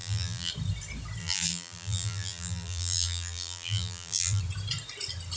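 Beef skin sizzling and crackling in an aluminium wok on a gas burner, with two sharp pops, one about one and a half seconds in and one about four seconds in. A low rumble comes and goes underneath.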